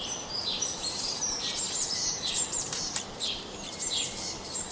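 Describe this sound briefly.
Small songbirds chirping and twittering: a dense, continuous run of short, high calls.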